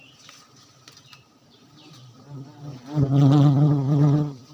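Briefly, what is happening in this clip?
Wild honeybees buzzing around their exposed comb.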